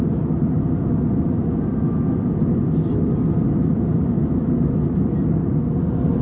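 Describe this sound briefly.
Steady low rumble of cabin noise aboard an Airbus airliner: engine and airflow noise heard from a window seat.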